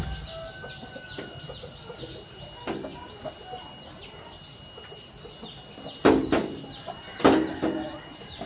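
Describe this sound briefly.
Chickens clucking: a handful of short, loud clucks spread through the stretch.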